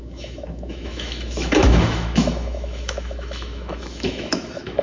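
Stainless French-door refrigerator being shut: one loud thud about two seconds in, a lighter click just after, and a few small knocks near the end.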